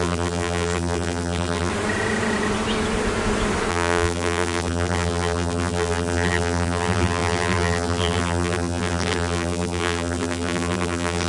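Honey bees of an opened hive buzzing in a steady drone.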